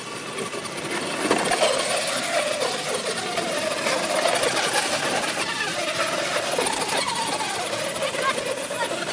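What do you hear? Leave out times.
Traxxas radio-controlled truck's motor and drivetrain whining as it drives over ice, the pitch rising and falling with its speed.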